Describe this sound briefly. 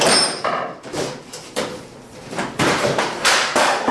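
Repeated knocks and metallic clattering as the sheet-metal outer cover of a microwave oven is hammered and pried loose and pulled off, the strikes coming irregularly, some sharp and loud.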